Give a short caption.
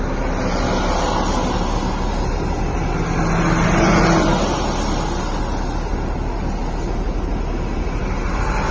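Column of Russian army six-wheel-drive trucks driving past one after another on a wet road.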